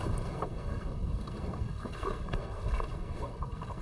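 Wind buffeting the microphone in a steady, uneven low rumble out on open water, with faint small knocks and clicks from handling on a small wooden outrigger boat.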